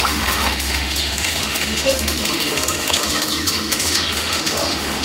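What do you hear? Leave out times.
Small garden fountain running steadily: a thin stream of water from a stone spout trickling and splashing into a clay basin.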